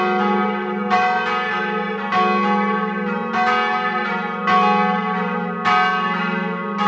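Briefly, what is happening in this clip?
Several church bells, cast by Cornille-Havard in 1919, ringing together in full swing.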